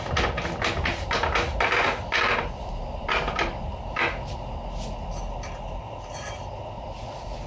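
Ratchet wrench clicking at about five clicks a second as the rear axle nut is run down. The clicking stops about two and a half seconds in, followed by a few separate clicks and faint taps.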